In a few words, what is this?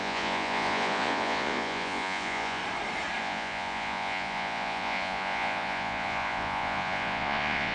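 train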